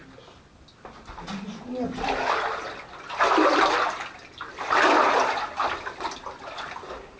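Footsteps sloshing through shallow water on a mine tunnel floor, in three or four separate surges of splashing each about a second long, after a faint low murmur near the start.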